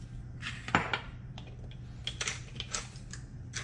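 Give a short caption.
Salt and pepper being sprinkled onto raw flounder for ceviche.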